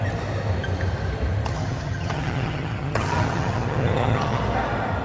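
Badminton rackets striking a shuttlecock in a doubles rally: several sharp hits a second or less apart, the loudest about two and a half seconds in, echoing in a large hall over a steady low hum.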